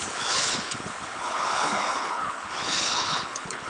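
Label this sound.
breathing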